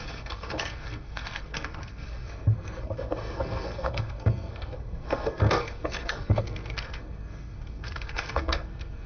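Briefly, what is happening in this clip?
Scattered clicks and taps of a silicone spatula and fingers working thick brownie batter into a parchment-lined metal baking pan.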